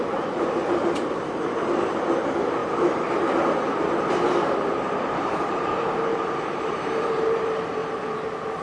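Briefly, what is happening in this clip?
Soviet-era Ezh-3/Em-508T metro train running through a tunnel, heard from inside a car by the doors.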